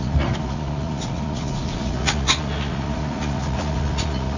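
Steady hum of kitchen equipment, with a few light clicks and taps as steak sandwich pieces are packed by hand into a wooden box lined with plastic wrap; the sharpest click comes at the very end.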